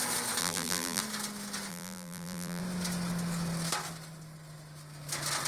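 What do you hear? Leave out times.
Tractor-mounted flail mower shredding vine prunings and leaves, with dense crackling and snapping of chopped wood over the steady hum of the tractor and rotor.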